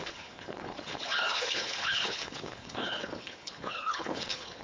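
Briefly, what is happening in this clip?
Water sloshing and lapping among concrete pier pilings.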